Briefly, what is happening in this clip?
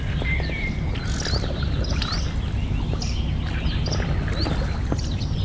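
Wetland ambience: many small birds chirping and singing.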